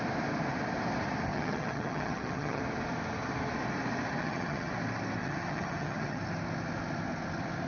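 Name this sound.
tractor engine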